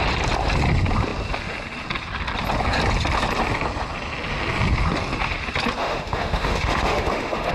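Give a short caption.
Downhill mountain bike riding fast down a dirt forest trail: tyres rolling over loose dirt with a continuous rumble, and the bike clattering with frequent short knocks as it hits bumps.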